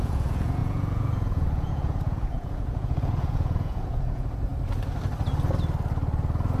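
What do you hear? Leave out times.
Motorcycle engine running as the bike rides slowly along a dirt lane.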